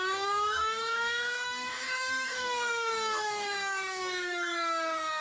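A siren wailing: its pitch rises for about two and a half seconds, then slowly falls.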